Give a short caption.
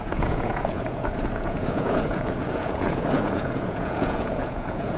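Longboard wheels rolling steadily over an asphalt path, with a few short knocks from bumps in the surface, and wind on the microphone.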